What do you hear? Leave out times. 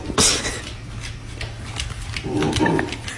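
Dog moving about on a hardwood floor: scattered clicks and knocks.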